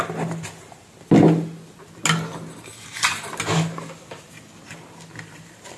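Handling noise on a workbench: a series of irregular knocks and clicks as a computer mouse's circuit board and cable wires are picked up and handled, the loudest knock about a second in.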